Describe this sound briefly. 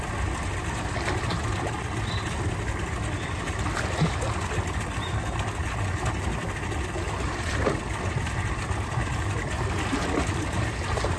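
Steady running water pouring into a penguin pool.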